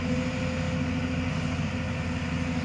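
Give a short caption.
Hyundai long-reach excavator's diesel engine running steadily with a low hum while it works its boom and bucket.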